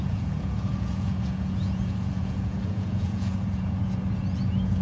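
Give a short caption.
Steady low mechanical hum, with a few faint short high chirps over it.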